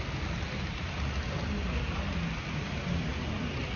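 Steady rolling hiss of a long model freight train's wheels running along the layout's track, with faint voices in the room behind it.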